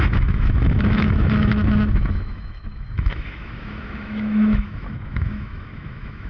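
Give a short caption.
Freefall wind rushing over a head-mounted camera's microphone, loud and steady.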